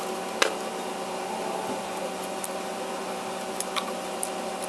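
A steady mechanical hum with faint steady tones, and a few sharp metal clicks from a hand wrench working the valve cover bolts, one about half a second in and another about four seconds in.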